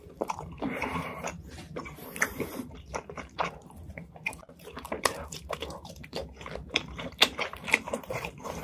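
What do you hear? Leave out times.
Close-miked eating sounds: a person slurping instant noodles and chewing wet mouthfuls, with many small mouth clicks and a few longer slurps.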